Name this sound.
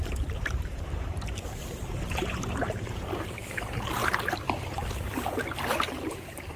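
kayak paddle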